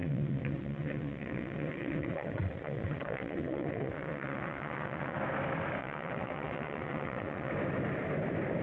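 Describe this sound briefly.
Vintage automobile engines running at speed, their pitch rising and falling repeatedly as the cars accelerate and ease off, with a few sharp clicks. The sound is muffled, with no high end.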